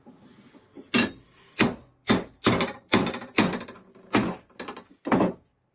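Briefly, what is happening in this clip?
Claw hammer striking a perforated metal strap laid over a mallet on a wooden workbench.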